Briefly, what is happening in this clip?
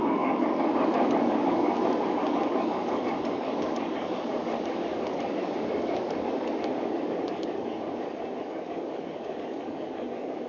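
LGB G-scale garden-railway train rolling past close by, its wheels rumbling and clattering along the track.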